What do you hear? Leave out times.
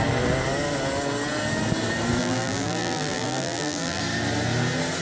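Several racing go-kart engines running at high revs as karts race past, their pitch rising and falling as they brake and accelerate.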